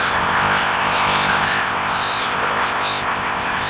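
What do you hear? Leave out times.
Street traffic: a steady noise of cars driving through a busy city intersection.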